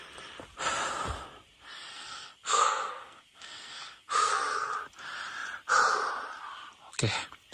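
A man breathing hard from the exertion of climbing a steep mountain trail: a series of heavy breaths in and out, about one a second.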